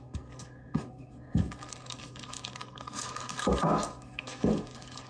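A thin craft sheet crinkling and rustling as hands press and smooth clay flat on it over a stone countertop, with a few dull knocks about one and a half, three and a half and four and a half seconds in.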